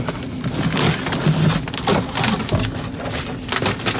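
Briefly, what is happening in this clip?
A plastic poly mailer rustling and crinkling as it is handled, in irregular short bursts.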